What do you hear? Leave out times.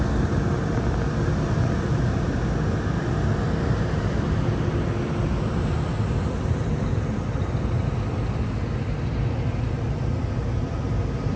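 Steady low rumble aboard a large crude oil tanker underway, its machinery and wind on the deck.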